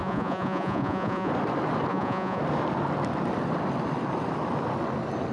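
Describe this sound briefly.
Steady outdoor city street noise: a continuous wash of traffic sound with no single event standing out.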